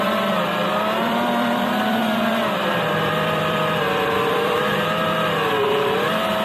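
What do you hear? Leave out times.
FPV quadcopter's brushless motors and propellers whining, the pitch rising and falling with the throttle.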